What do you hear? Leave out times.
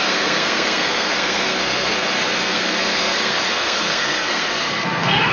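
Wood-Mizer LT40 portable band sawmill running steadily, its engine under load as the band blade saws boards off a Douglas fir cant.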